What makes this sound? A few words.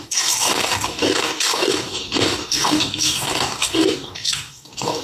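ice chewing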